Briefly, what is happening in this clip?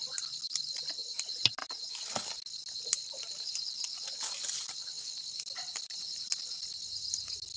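Crickets trilling steadily, with scattered sharp snaps and rustles of leafy vegetable stems being broken and stripped by hand into a plastic bowl.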